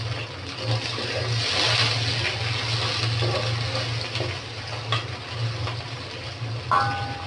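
Sliced onions frying in an aluminium karai, with a hiss of sizzling that swells and fades as a spatula stirs and scrapes them around the pan. About six and a half seconds in, a short metallic ring as a steel bowl touches the pan.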